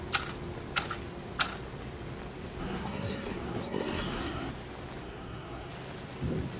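A small electromechanical pencil machine: three sharp clicks with a high metallic ring about a second apart, then three short runs of rapid high ticking, and a soft low thump near the end, over a steady low hum.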